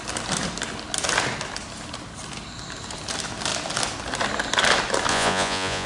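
Clear plastic bag crinkling and rustling as a small child handles it and rummages through the plastic toy letters inside, in two spells of quick small crackles.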